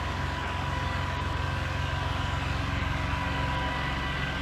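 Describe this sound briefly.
RAM 5500's 6.7-litre Cummins inline-six turbodiesel idling steadily, with a steady high whine from the hydraulics as the rollback bed tilts up and slides down to the ground.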